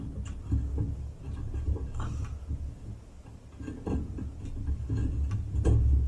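Light clicks and taps of a screw and fingers against metal as the screw is worked by hand, trying to catch its thread in a riding mower's exhaust mounting. The clicks are scattered, a few seconds apart, over a low, uneven rumble.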